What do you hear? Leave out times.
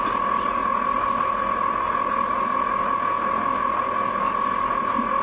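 Electric ice cream maker running steadily, its motor giving a constant whine at one pitch while the paddle churns the mix.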